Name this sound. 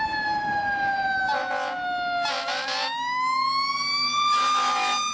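fire siren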